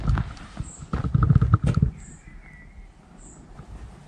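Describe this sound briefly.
Footsteps on a floor littered with rubble and debris.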